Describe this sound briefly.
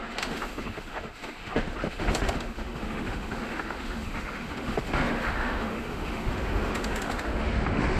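Mountain bike rolling along a dirt singletrack: steady tyre and riding noise with frequent knocks and rattles as it goes over bumps.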